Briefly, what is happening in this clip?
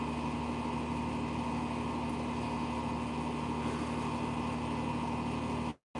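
A steady mechanical hum from a running motor, with several constant tones and no change in level.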